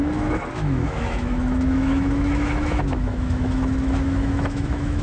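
BMW 3 Series engine heard from inside the cabin while accelerating through the gears. The engine note climbs and drops at an upshift about half a second in, then climbs again and drops at another upshift about two and a half seconds in. After that it rises slowly over a steady rumble of road noise.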